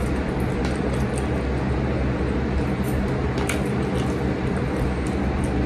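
Plastic water bottle being handled and its cap twisted, giving a few faint crackles and clicks over a steady low hum. Two soft thumps near the end.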